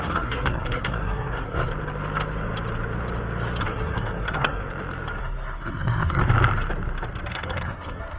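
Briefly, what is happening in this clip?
Off-road vehicle's engine heard from inside the cab while it crawls over rough ground, its pitch rising and falling in steps as the throttle and gear change, with the body knocking and rattling over bumps.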